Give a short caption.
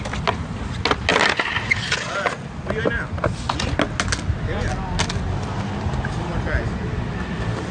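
Skateboard wheels rolling on concrete, broken by repeated sharp cracks of the tail popping and the board slapping down as flatground flip tricks are tried.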